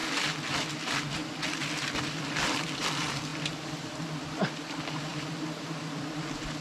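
A swarm of giant honeybees buzzing around an opened nest, a steady low drone. Short rustling scrapes fill the first few seconds, and a single sharp tick comes about halfway through.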